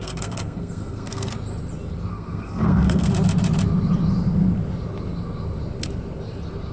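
Camera shutter firing in rapid bursts of clicks, five times over, with faint high bird chirps behind. A louder low hum swells about three seconds in and fades about two seconds later.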